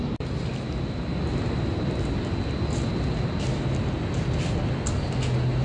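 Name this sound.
ambient noise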